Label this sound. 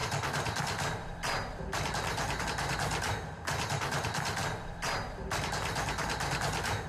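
gunfire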